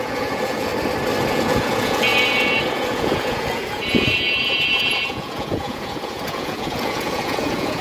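Street traffic noise heard from a moving vehicle, with a buzzing electric horn sounding twice, a short blast about one and a half seconds in and a longer one about three and a half seconds in.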